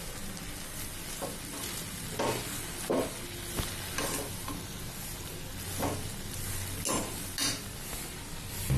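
Steel spoon stirring chopped okra and a coarse spice powder around a pan over a light sizzle, with about four sharp scrapes of metal against the pan.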